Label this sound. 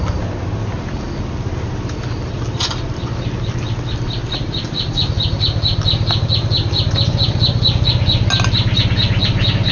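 spoon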